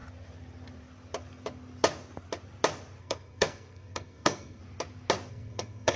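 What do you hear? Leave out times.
Light hammer taps on the metal crimp tabs of a Proton Saga radiator's header plate, folding them down to clamp the tank onto the core.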